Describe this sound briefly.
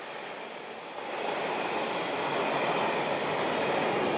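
Container freight wagons rolling past close by, their wheels clattering over the rail joints.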